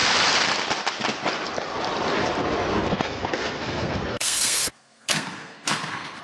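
A firework going off at close range: a loud, dense hiss full of crackles as it sprays sparks, lasting about four seconds. After a short burst of hiss, a few separate sharp pops come from a second firework.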